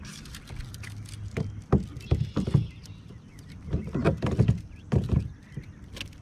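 Irregular taps and thumps on a plastic fishing kayak while a just-landed bluegill is handled and unhooked over the deck, in two clusters of knocks.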